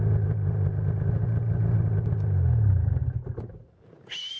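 Snowmobile engine running steadily, then slowing with a falling pitch and cutting off a little over three seconds in. A brief high squeak sounds just before the end.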